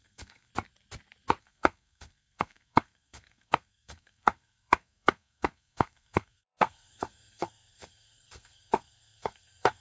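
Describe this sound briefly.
Steady rhythmic chopping.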